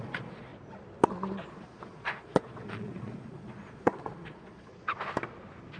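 Tennis rally on a clay court: five sharp racket strikes on the ball, about one every second and a half, with fainter knocks and scuffs between them.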